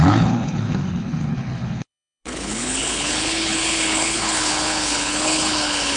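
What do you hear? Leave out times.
2JZ straight-six engines in swapped Toyota Hilux off-road trucks revving under load.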